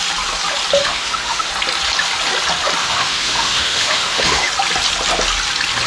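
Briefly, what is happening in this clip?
Kitchen faucet running steadily into a sink while a ceramic mug is washed by hand under the stream, with a few light knocks from the mug against the sink or tap.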